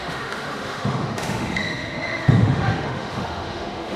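Badminton play on a wooden sports-hall floor: dull thuds of players' feet landing, a sharp racket hit, and short high shoe squeaks, with a hall echo and background chatter.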